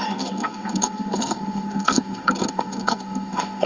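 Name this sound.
nut and washers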